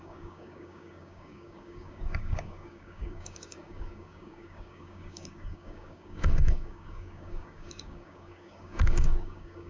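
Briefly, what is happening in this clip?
Scattered computer mouse clicks and keyboard keystrokes.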